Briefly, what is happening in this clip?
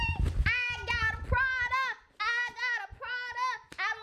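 A high-pitched wordless voice.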